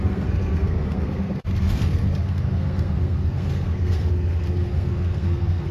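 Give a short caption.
Loud, steady low engine rumble.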